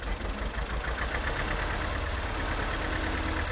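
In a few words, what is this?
tractor engine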